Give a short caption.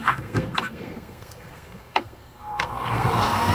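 A few faint clicks.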